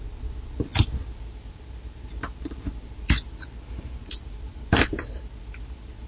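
A handful of faint, sharp clicks and taps over near silence: fingers and a tool handling a smartphone's button flex cable and frame as the cable is peeled away.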